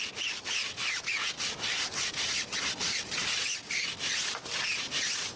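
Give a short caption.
A stiff-bristled brush scrubbing a soapy car tyre in quick repeated strokes.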